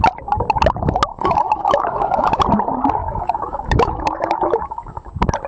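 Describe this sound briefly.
Water rushing and bubbling, heard through an action camera held underwater on a landing net as it is moved through the water, with many sharp knocks and clicks. It eases off, comes back briefly.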